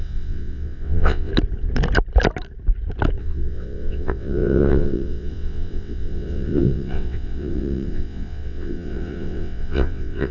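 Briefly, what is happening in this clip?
Muffled underwater sound through a submerged camera.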